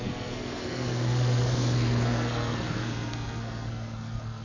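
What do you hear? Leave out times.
A motor vehicle passing by.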